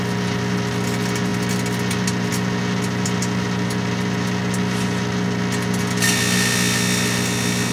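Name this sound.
microwave oven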